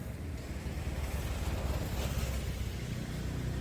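Steady low rumble of a motor vehicle engine running, swelling slightly around the middle.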